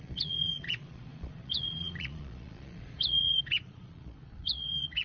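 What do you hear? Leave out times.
A caged prenjak singing.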